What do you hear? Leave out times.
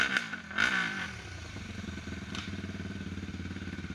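Yamaha sport quad's single-cylinder engine at low speed.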